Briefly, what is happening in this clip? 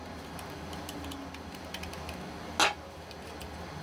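Small scattered ticks and clicks of a screwdriver turning the steel takedown screw out of the metal plate under a .22 bolt-action rifle's wooden stock.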